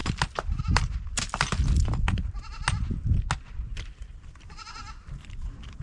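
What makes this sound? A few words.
goat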